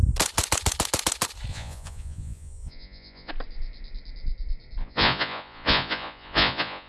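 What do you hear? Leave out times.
Suppressed IWI X95 Tavor rifle in 5.56 with an OSS HX-QD suppressor, fired in rapid semi-automatic strings.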